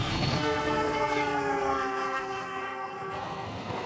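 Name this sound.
train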